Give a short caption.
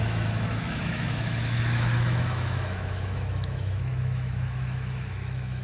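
A vehicle engine running steadily at idle, a low hum that swells slightly a couple of times.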